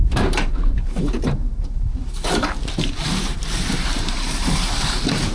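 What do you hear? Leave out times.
A cardboard-boxed toilet being dragged across the ribbed floor of a cargo van's load bay.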